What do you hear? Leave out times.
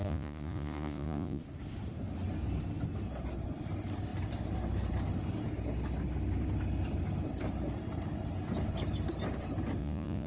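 Faun Rotopress refuse lorry working at the kerb: its diesel engine and drum body run with a steady low hum, while wheelie bins knock and clatter against the rear lifter as they are raised, tipped and set down.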